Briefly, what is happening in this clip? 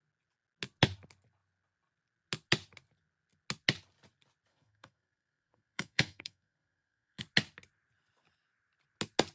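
Mallet striking a leatherworking tool such as a stitching chisel or punch through leather.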